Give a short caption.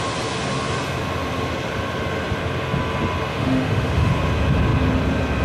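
Crane truck's diesel engine running steadily and driving the crane's hydraulics while the telescopic boom swings and the hook line pays out, with a steady whine over the engine hum.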